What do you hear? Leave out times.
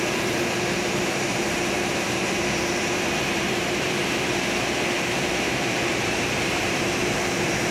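Steady, loud roar of a regenerative aluminium melting furnace running, its gas burners and combustion-air blowers going without a break, with a constant hum underneath.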